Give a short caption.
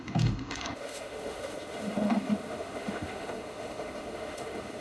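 Kitchen handling clatter: a few sharp knocks of a metal baking tray being moved and set down on a wooden board.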